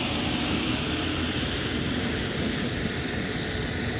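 Pulling tractor's engine running steadily and loudly at the start of the track, with no revving rise or fall.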